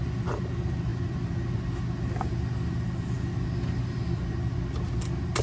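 A steady low mechanical hum runs under a few light knocks and clicks as hand tools and leather pieces are set down on a workbench cutting board.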